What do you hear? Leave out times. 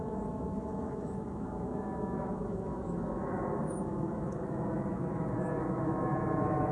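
A distant engine drone: a steady hum made of several held pitches, slowly growing louder.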